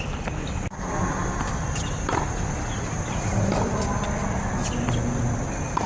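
Tennis ball being struck by rackets and bouncing on a hard court during a rally: four sharp pocks spaced roughly one and a half to two and a half seconds apart.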